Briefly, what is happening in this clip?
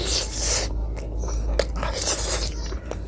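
Close-miked eating by hand: wet chewing and mouth smacks on mutton curry and rice, many small clicks with several louder noisy bursts.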